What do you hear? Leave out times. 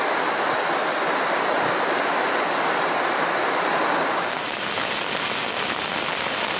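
Middle Fork Snoqualmie River running high near flood stage, a steady rushing of fast water. The level and tone change abruptly several times, at cuts between shots of the river.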